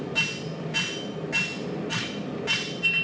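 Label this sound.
hammer on anvil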